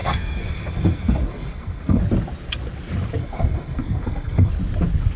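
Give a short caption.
Choppy lake water lapping and slapping against a bass boat's hull in irregular low thuds, with wind on the microphone and a few sharp clicks.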